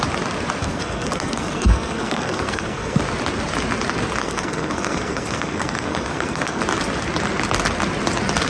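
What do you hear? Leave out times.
Steady rain, a continuous hiss dotted with many small drop ticks.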